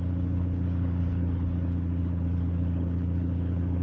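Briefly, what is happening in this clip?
Honda Valkyrie F6C's 1520 cc flat-six engine running steadily under light throttle at a slow cruise, heard close from the handlebars.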